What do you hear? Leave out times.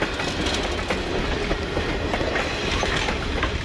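Passenger coaches rolling past close by: wheels clicking over rail joints over a steady rumble.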